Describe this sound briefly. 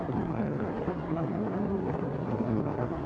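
Loud wind noise buffeting a motorcycle rider's headset microphone while riding.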